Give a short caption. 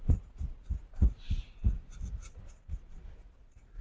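Footsteps going down stone stairs.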